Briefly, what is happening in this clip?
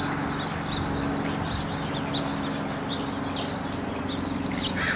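Birds calling.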